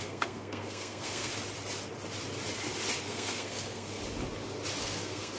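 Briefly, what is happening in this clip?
Thin plastic bag crinkling and rustling as a pressure washer is pulled out of its wrapping, in a continuous run of small crackles.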